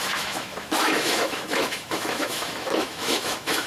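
Nylon fabric of a 9.11 Tactical Series rifle bag rustling and scraping as it is folded and handled, in several short bursts, the sharpest near the middle.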